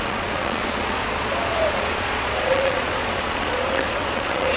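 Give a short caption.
Forest ambience: a steady hiss with scattered very short, high bird chips and a few soft, low, short whistled notes.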